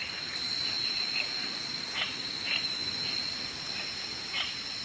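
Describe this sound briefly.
Steady high-pitched drone of night insects.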